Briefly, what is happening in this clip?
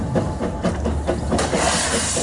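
Narrow-gauge steam locomotive working.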